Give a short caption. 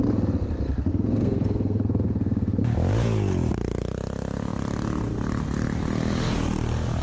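Enduro motorcycle engine running steadily while riding, with some clattering from the bike.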